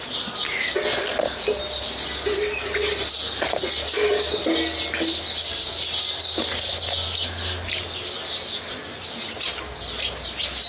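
Birds chirping continuously in the background, with a few faint clicks, the sharpest about one and a half seconds in.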